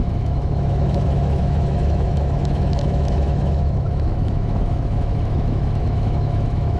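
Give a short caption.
Polaris RZR 900 Trail side-by-side's twin-cylinder engine running steadily under way, heard from inside the open cab.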